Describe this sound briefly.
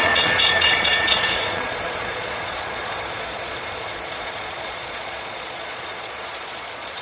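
Freight train locomotives passing a grade crossing while the crossing bell rings rapidly.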